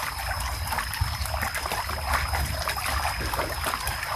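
Water sloshing and splashing in a large plastic tub, churned by hands and a swimming monkey, with many small irregular splashes.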